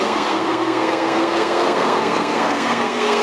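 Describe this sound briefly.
Several outlaw street stock dirt-track race cars running laps at full race pace, their engines layered over one another. The engine noise swells each time cars pass close by.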